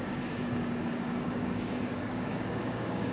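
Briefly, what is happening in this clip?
Street traffic at a city intersection.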